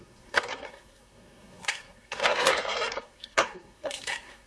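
Ice cubes dropped into a stainless steel cocktail shaker tin: a clattering rattle twice, about half a second in and again past the middle, with single sharp clinks in between.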